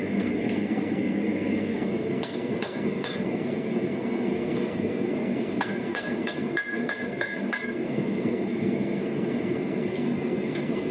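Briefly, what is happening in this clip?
Gas forge burner running with a steady low rush.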